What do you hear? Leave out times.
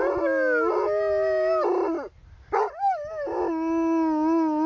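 Plott hound howling.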